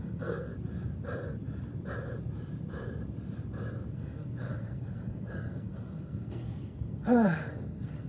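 A man panting hard, out of breath from exhausting exercise, with even breaths a little under one a second. About seven seconds in comes one loud groaning exhale that falls in pitch.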